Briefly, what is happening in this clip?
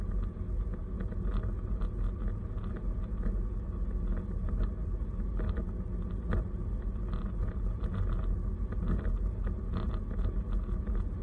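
A car driving at highway speed: a steady low rumble of road and engine noise, with scattered faint clicks throughout.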